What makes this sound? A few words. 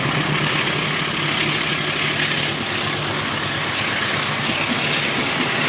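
diesel locomotive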